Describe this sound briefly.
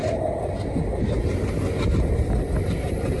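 Indian Railways passenger coach running at speed, heard from its open doorway: a steady rumble of wheels on the rails.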